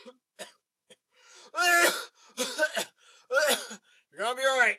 Speech > Solo speech
Dusty in Here. Just a simple cough
Combat, Cough, Battle, Medical, War, Dusty